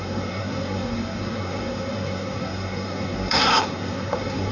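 Low steady electrical hum in a quiet room. About three and a half seconds in, a metal spoon scrapes briefly against the pan, followed by a faint click.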